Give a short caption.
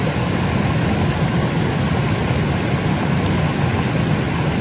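A river flowing fairly strongly: a steady, even rush of water, fullest in the low range, with no breaks or single splashes.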